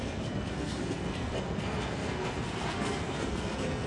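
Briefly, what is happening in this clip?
Mixed freight cars of a CN train rolling past at close range: a steady, loud rumble of steel wheels on rail, with frequent clicks as the wheels pass over rail joints.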